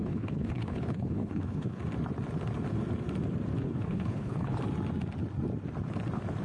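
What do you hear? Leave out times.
Wind buffeting the microphone: a steady, rumbling noise that rises and falls unevenly, with no calls from the cattle.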